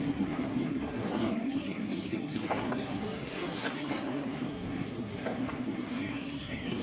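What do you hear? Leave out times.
A small boat motor running steadily with a low, even hum, over faint water noise.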